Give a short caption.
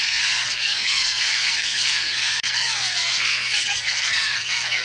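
Dense chorus of many birds calling at once in a brown pelican and seabird nesting colony.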